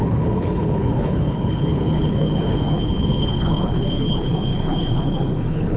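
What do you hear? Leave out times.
Milan Metro train running into the station: a loud, heavy rumble as the train comes in along the platform, with whines falling in pitch as it slows.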